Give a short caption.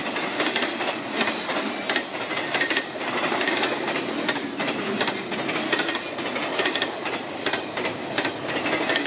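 Double-stack intermodal freight train's well cars rolling past, a steady rumble with frequent irregular wheel clicks and clacks.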